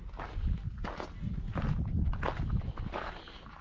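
Footsteps walking, a series of uneven steps over a low rumble.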